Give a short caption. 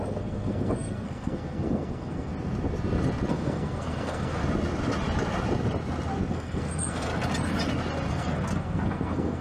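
Cummins 8.3-litre six-cylinder diesel of a 1994 Hyundai Robex 290LC excavator running steadily while the boom, arm and bucket are worked hydraulically. The engine note shifts in pitch a few times as the hydraulics load it, with short bursts of hiss and occasional knocks.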